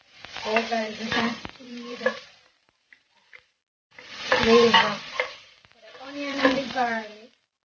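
Oil sizzling with chopped aromatics in a stainless-steel pot while a spatula stirs it, in three bouts broken by silence.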